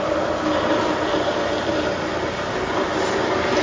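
VAVA 1.7-litre stainless steel electric kettle heating water toward the boil: a steady, quiet rushing hiss with a low hum underneath.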